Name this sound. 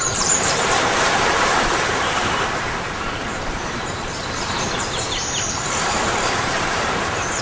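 birds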